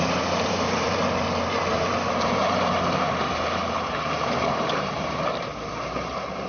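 Minibus engine running with a steady low hum as the bus drives away on a dirt road, its sound slowly fading as it moves off.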